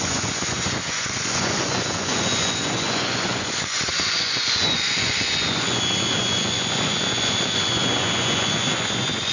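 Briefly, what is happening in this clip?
Angle grinder with a mirror polishing disc running against the steel blade of tin snips, polishing it. The motor's high whine sags and recovers in pitch as the disc is pressed on and eased off.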